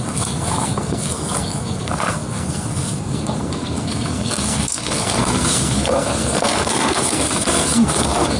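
Soft handling sounds of dough in a plastic basin. From about halfway, a sheet of newspaper rustles and crackles, with several sharp crinkles, as it is spread over the basin.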